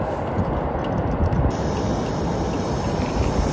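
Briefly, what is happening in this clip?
Backpacking gas stove burning with a steady hiss, just lit.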